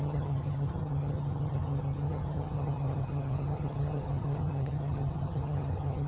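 Airboat's engine and propeller running steadily while under way, a loud low drone with a fast, even throb.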